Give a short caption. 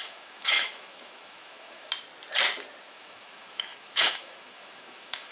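Steel knife blade scraped hard down a ferrocerium (ferro) rod to throw sparks onto fatwood shavings.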